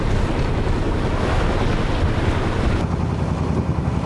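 Wind buffeting the microphone and water rushing past the hull of a sailboat under way. After a sudden change about three seconds in, this gives way to a steadier low rumble with a fast, even pulse.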